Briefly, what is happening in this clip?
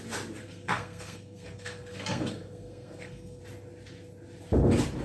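Scattered knocks and bumps of doors or cupboards being opened and closed out of sight.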